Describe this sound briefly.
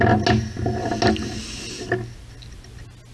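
Handling noise on a wooden workbench: a few sharp knocks and clacks as small plastic battery packs and a charger are put down.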